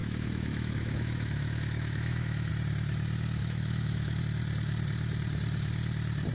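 Suzuki GSX-R1000 K9's inline-four engine idling steadily through an aftermarket MIVV X-Cone exhaust silencer.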